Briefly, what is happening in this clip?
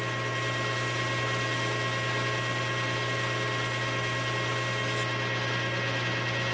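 Metal clicks and knocks as a piston wrist pin is turned around and tightened in a metal lathe's chuck.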